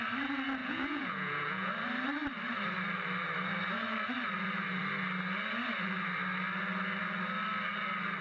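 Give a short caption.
FPV quadcopter's electric motors and propellers whining, heard from the camera on board.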